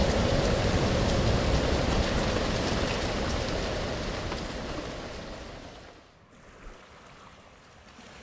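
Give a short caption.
Steady rain falling.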